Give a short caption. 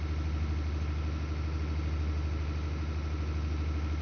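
Diesel engine of a standing passenger train idling steadily: a deep, even hum with a steady higher whine over it.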